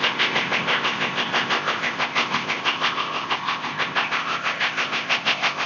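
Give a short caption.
SNCF 141.R.1244 Mikado 2-8-2 steam locomotive working a train.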